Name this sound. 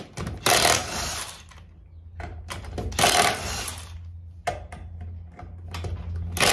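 impact wrench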